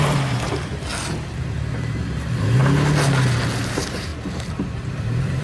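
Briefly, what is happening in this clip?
Pickup truck's engine revving up and down in about ten short swells as it crawls up a steep rocky hill climb, with tyres crunching and scraping over rock.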